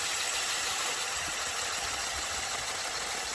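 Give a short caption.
Powered ice auger boring a hole through lake ice, running steadily as it cuts.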